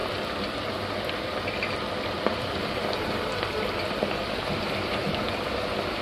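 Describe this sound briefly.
Chopped onions frying in ghee and oil in a pot: a steady sizzle with scattered small pops and crackles.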